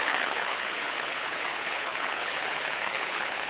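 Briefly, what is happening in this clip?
Steady hiss of the aircraft's radio and intercom audio feed, with no transmission and no engine pitch coming through.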